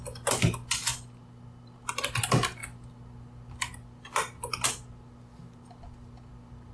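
Typing on a computer keyboard: quick bursts of keystrokes that stop about four and a half seconds in, then one faint click near the end.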